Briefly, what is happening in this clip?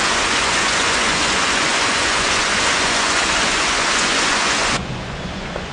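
Mountain stream rushing, a steady hiss of water.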